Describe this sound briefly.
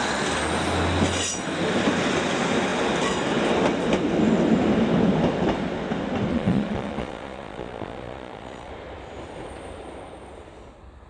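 Two coupled Class 156 Super Sprinter diesel multiple units pulling away under power and running past close by, their underfloor Cummins diesel engines working over the noise of the wheels on the rails.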